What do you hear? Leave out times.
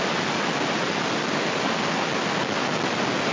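Steady hiss of noise heard inside a moving car's cabin.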